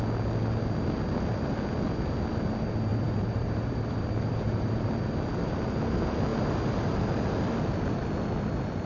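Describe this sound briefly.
Onboard sound of a Parkzone Radian electric glider under power: its brushless motor and folding propeller running with a thin, steady high whine over loud wind rush.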